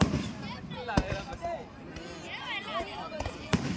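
Fireworks display going off: three sharp bangs, one right at the start, one about a second in and one near the end, over a steady background of crackle and hiss.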